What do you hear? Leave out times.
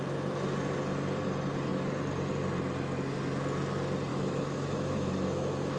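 TYM T264 compact tractor's diesel engine running steadily at working speed, driving a finish mower through the PTO as it cuts tall grass, with the mower's spinning blades whirring under the engine note.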